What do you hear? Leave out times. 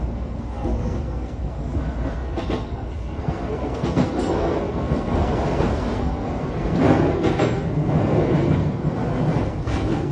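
E233-1000 series electric train running along the track: a steady rumble of wheels on rails, with scattered sharp clicks from the rail joints.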